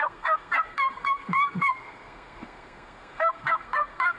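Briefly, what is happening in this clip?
Hen turkey yelps made on a turkey call, close by and loud.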